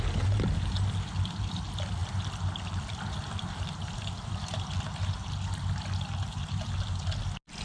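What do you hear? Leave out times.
Wind buffeting a small action camera's microphone: an uneven, rumbling rush that rises and falls, over a faint outdoor hiss.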